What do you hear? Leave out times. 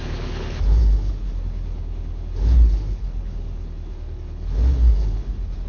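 Willys Jeep's L134 four-cylinder flathead engine, fed by a rebuilt Carter carburetor, idling steadily at the tailpipe.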